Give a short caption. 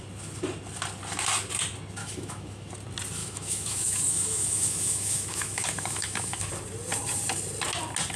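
A Dream Whip topping-mix packet crinkling and rustling in the hands as its powder is shaken out into a stainless-steel mixing bowl, with many small irregular crackles throughout.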